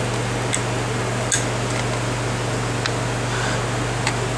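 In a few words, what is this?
clicks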